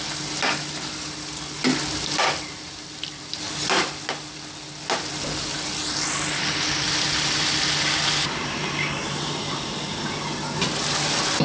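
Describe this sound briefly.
Pork and liver igado sizzling in a frying pan as a steady hiss. Scattered sharp clicks and scrapes from a metal ladle stirring against the pan sound through it.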